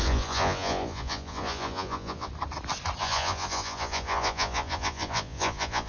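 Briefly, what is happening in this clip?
Guinea pig chewing a leafy green stem.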